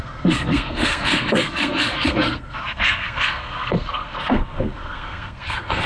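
Soft-bristle brush scrubbing cleaner-soaked dirt on engine-bay parts in short, irregular strokes, with a few sharp knocks where the brush hits the parts.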